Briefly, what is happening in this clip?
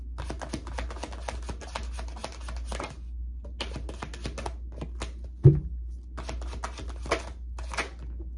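Deck of tarot cards shuffled by hand.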